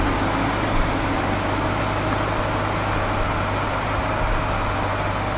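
2018 BMW M550i's twin-turbo V8 running steadily at idle as the car creeps forward under remote-controlled parking from the Display Key.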